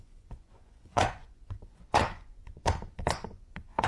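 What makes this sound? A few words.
pop-it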